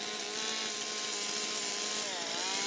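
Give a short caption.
Stihl two-stroke chainsaw running at high revs while carving into wood. Its engine note dips repeatedly as the chain bogs in the cut and climbs back each time.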